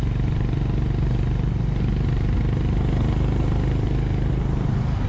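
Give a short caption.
Honda H'ness CB350's single-cylinder engine running steadily at road speed, heard from the rider's seat.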